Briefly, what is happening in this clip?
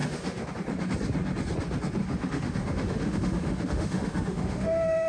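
Steam-hauled train running, with a steady rumble and rattle of wheels and carriages on the track.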